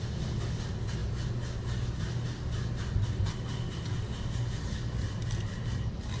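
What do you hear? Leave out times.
Large knife slicing and scraping through a whole yellowfin tuna on a plastic cutting board, with a few sharp knocks as the fish and blade meet the board, over a steady low hum.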